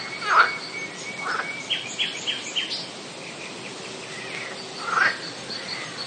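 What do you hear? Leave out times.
Summer swamp ambience of frogs and birds calling: a busy mix of short chirps and trills.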